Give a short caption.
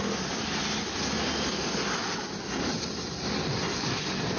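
Gas welding torch flame hissing steadily as it heats and welds a car's steel floor panel along the rocker panel.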